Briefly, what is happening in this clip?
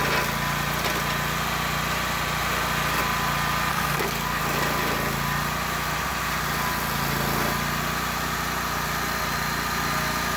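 Rayco RG 1625 stump grinder's engine running hard while its six-tooth Green Teeth cutter wheel grinds into a stump.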